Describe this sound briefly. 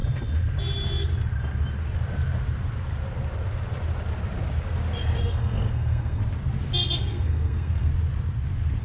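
Road traffic heard from a moving vehicle: a steady low rumble of engine and road noise.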